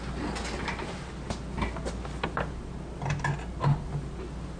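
Scattered short clicks and knocks of a keyboard's USB cable being handled and plugged into a computer, the loudest about four seconds in.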